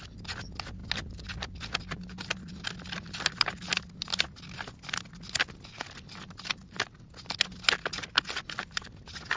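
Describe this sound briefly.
Paper journal pages being turned and rustled by hand in quick succession, a dense run of crisp page flicks and rustles.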